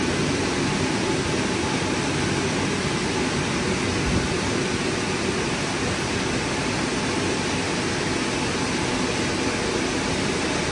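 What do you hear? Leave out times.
WashTec SoftCare2 Pro rollover car wash's drying blowers running: a steady, even rush of air with a faint steady whine.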